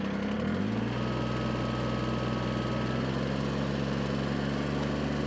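An engine running steadily at an even drone. About half a second in, its tone drops to a lower steady pitch and holds there.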